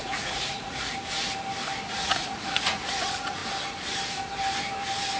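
Paintbrush strokes on the slats of a louvred window: soft, repeated rubbing swishes. A thin steady tone runs underneath.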